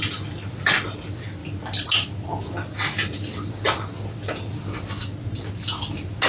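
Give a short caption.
Eating sounds of people chewing chilli chicken and roti eaten by hand.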